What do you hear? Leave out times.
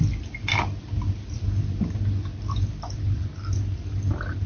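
Tepache being poured from a jug into a glass of ice cubes: faint liquid trickling and splashing over the ice.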